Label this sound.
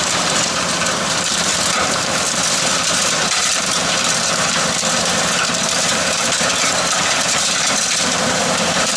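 skid steer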